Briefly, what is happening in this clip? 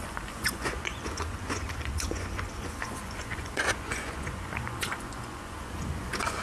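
A person chewing a mouthful of chicken soup, with scattered sharp clicks.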